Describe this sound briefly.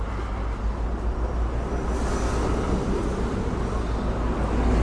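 A motor vehicle passing close by on the street.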